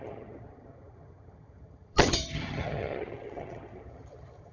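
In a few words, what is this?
rifle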